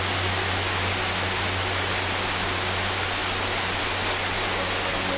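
Waterfall cascading down a rock face: a steady, even rush of falling water.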